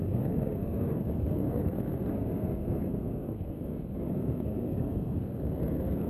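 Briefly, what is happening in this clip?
Wind buffeting the microphone of a camera on a moving motorbike, a loud steady rumble with road and engine noise blended in.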